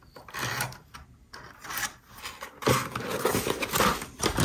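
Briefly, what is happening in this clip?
Hands opening a cardboard toy box: cardboard scraping, rubbing and tearing in irregular bursts, with sharp clicks and taps.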